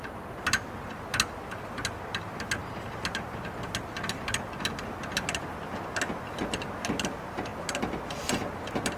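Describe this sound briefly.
Lug wrench clinking and clicking on the wheel nuts of a VW bus as the wheel is refitted and the nuts are run on.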